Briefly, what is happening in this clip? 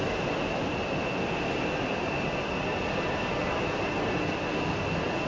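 Steady, fairly loud mechanical running noise with a few thin, high whining tones that come and go.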